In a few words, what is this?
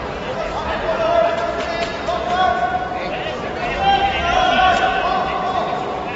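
voices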